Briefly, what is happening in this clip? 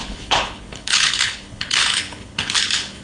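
Handheld tape runner drawn across cardstock to lay down adhesive.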